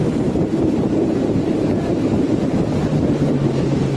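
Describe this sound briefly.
Wind buffeting the microphone on a moving motor launch, over water rushing past the hull.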